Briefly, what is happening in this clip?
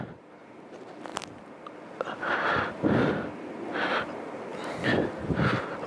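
A man breathing hard from exertion during press-ups.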